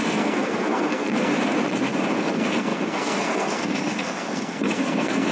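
LPG gas cylinders bursting in a warehouse fire: sudden blasts about a third of half a second in, at about a second and a half, and about four and a half seconds in. Between the blasts there is a continuous rushing noise from the fire.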